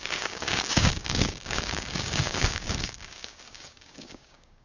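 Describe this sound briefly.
Plastic shrink-wrap being peeled and crumpled off a board game box.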